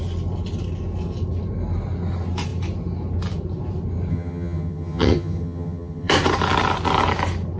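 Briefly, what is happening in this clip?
Hard-boiled egg being peeled by hand: faint ticks and crackles of shell coming away.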